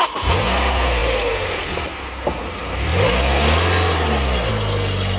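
A motor starts about half a second in and runs steadily with a low hum, its pitch dipping and rising again near the middle.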